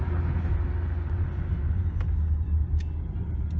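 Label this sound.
car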